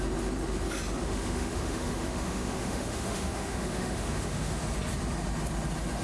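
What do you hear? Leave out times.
Passenger train running along a station platform, heard from inside the carriage at the doorway: a steady rumble and rush of wheels on rails with some clickety-clack.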